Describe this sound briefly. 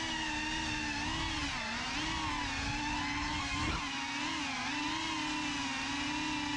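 Small FPV drone's electric motors and propellers whining steadily, the pitch wavering up and down with the throttle.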